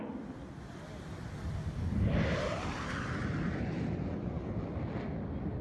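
A jet aircraft passing low overhead: a loud, rushing roar that swells to its loudest about two seconds in and then stays loud as the jet goes by.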